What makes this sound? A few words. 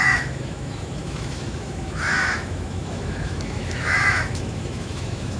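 cat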